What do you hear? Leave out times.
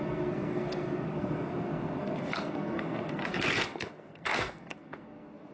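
Handling noise: scattered clicks and knocks.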